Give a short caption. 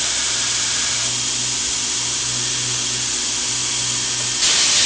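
Belt grinder running steadily with a low hum, at times changing slightly as the CPM 15V steel blade meets the belt.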